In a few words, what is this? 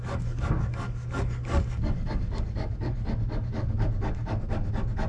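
razor scraper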